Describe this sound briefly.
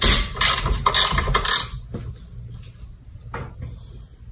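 Hand ratchet wrench clicking in quick runs, with pauses, as bolts on the underside of the front axle are turned.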